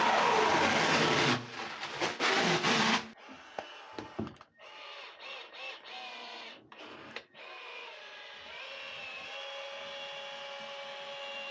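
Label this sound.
tool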